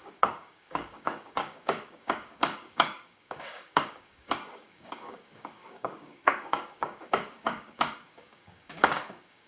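Chef's knife dicing an aubergine on a wooden chopping board: a run of sharp, irregular knife strikes on the board, about two a second.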